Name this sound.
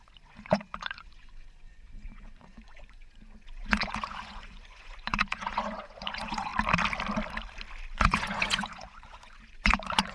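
water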